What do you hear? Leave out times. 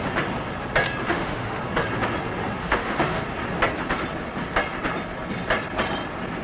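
Steam locomotive hauling a freight train.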